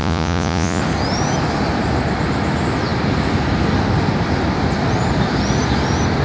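Steady low rumble of city traffic, with short high chirps from small birds now and then.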